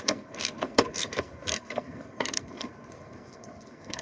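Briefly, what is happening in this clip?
Hand socket ratchet clicking in quick repeated runs as a bolt is turned.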